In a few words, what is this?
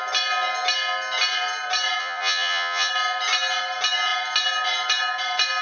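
bell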